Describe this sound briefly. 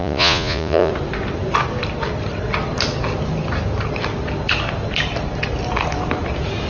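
Close-up eating sounds: chewing and biting on chicken feet coated in chili sambal, with many irregular sharp crunches and wet mouth clicks.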